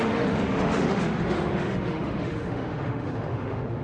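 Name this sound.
jet aircraft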